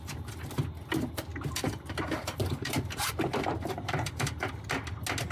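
Rapid, irregular clicking and knocking that gets busier and louder from about a second in, over a low steady hum.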